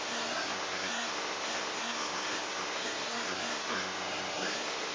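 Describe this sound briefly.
Steady rushing, water-like noise of a reef aquarium's circulation and filtration running, even throughout with no distinct splashes or knocks.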